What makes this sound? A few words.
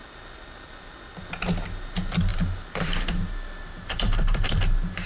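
computer keyboard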